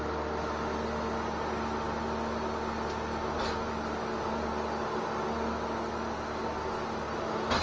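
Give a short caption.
Tigercat 1075B forwarder's diesel engine and crane hydraulics running steadily, heard from inside the cab, with a steady hum.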